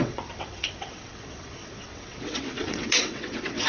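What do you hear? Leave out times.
Manual toothbrush scrubbing teeth in stretches of brushing with short pauses.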